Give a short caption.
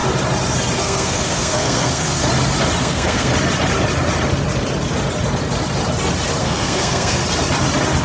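Small petrol engine running steadily.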